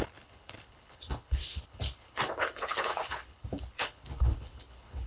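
Paper rustling and handling as the pages of a small children's picture book are turned and pressed flat by hand, starting about a second in, with a dull thump on the table a little past the middle.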